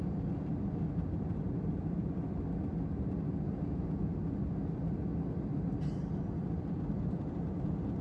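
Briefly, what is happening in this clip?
Jet airliner cabin noise in cruise flight: a steady, low rushing roar of engines and airflow that does not change.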